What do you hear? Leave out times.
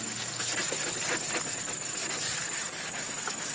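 Fine-grit sanding sponge scrubbing back and forth by hand over a wet plastic headlight lens, a faint steady rasping. It is wet sanding off the lens's yellowed outer layer.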